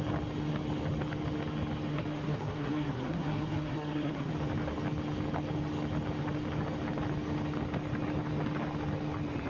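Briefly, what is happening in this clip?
Bajaj Pulsar LS135's single-cylinder four-stroke engine running at highway speed, with steady wind rush over the microphone.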